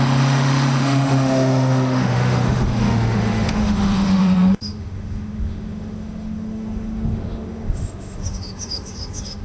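A historic rally car's engine runs hard as the car approaches, its note stepping in pitch and rising just before it cuts off abruptly about four and a half seconds in. After that a fainter steady engine note continues, and a bird chirps several times in quick succession near the end.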